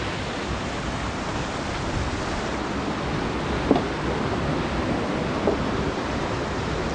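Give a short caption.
Steady rushing of a fast river.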